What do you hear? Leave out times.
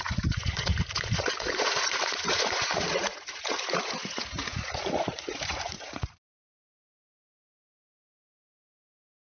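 Shallow lake water sloshing and lapping among shoreline rocks around a trout in the shallows.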